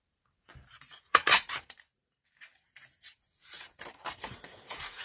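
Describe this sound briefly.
A handheld polar bear shape punch pressed through stamped cardstock.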